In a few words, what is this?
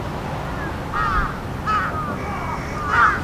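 bird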